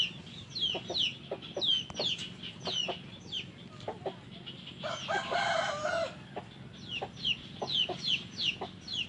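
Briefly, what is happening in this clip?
Chickens calling.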